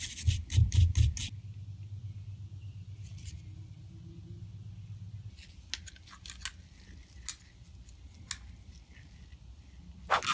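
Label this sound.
hammer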